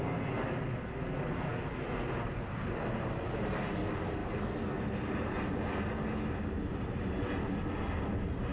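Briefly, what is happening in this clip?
Boeing 737-800 airliner's twin jet engines at climb thrust just after takeoff.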